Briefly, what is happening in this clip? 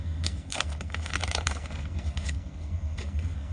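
Paper wrapper of a repacked baseball-card pack being torn open and crinkled by hand: a run of irregular sharp crackles and rips over a steady low hum.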